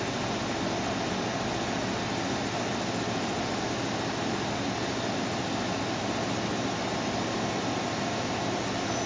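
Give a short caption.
1986 Kuraki KV-1000 vertical machining center running under power with a steady hum.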